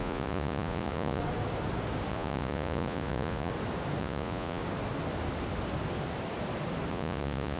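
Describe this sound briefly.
Waterfall pouring into a shallow rock pool: a steady, loud rush of falling water.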